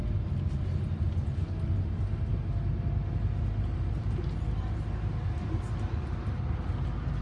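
A Scania OmniCity bus's diesel engine and running gear, heard from inside the passenger cabin while the bus is under way. It makes a steady low drone over road noise. A faint whine rises slowly in pitch through the second half as the bus picks up speed.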